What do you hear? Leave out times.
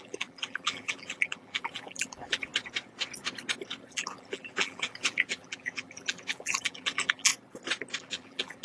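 Close-miked chewing while eating green grapes: a dense run of quick, sharp mouth clicks.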